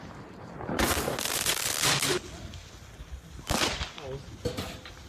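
Firecrackers going off: a rapid crackling string of bangs for about a second and a half, then a single sharp bang about three and a half seconds in.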